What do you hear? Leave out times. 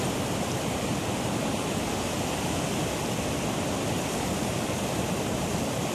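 Fontan Geyser erupting: a steady rush of spraying hot water and steam.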